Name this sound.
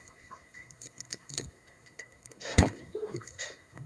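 clicks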